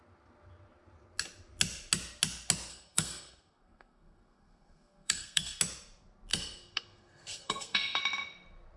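Light hammer taps on a socket, driving a thin metal outboard trim bushing the last fraction of an inch into its bore. There are two runs of about five or six taps each, with a pause between them. A few metallic clinks with a short ring come near the end.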